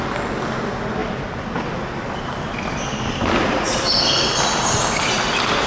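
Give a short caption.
A table tennis rally.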